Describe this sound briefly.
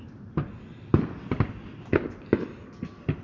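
Fireworks.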